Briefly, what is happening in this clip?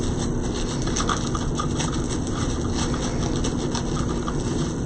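Ribbon being handled and twisted into a bow.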